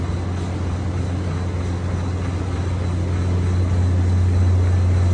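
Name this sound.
treadmill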